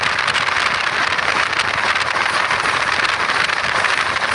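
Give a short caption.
Steady rush of wind and wheel-on-rail noise from a double-decker express train running at full speed, with the microphone out in the slipstream beside the coach.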